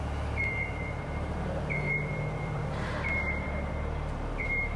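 Reversing alarm on a construction vehicle: four evenly spaced high-pitched beeps, each about half a second long, over a steady low hum.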